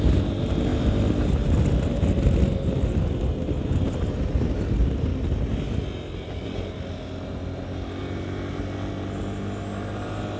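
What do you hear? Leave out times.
Yamaha Ténéré 250's single-cylinder four-stroke engine running on the open road.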